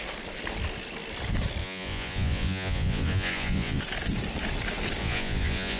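Mountain bike riding down a rough dirt trail: a low rumble of thumps as the bike jolts over the ground, with sharp rattles and clicks of the bike's parts. It gets louder and rougher about one and a half seconds in.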